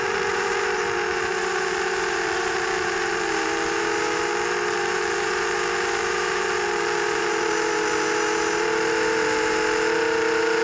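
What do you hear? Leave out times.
FPV quadcopter's electric motors and propellers whining loudly, heard from the onboard camera: several close pitches that drift up and down a little with the throttle.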